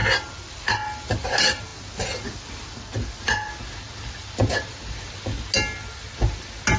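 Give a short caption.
Metal spoon stirring chopped spinach and okra in a pot, clinking and scraping against the pot's side at irregular intervals, about a dozen sharp knocks.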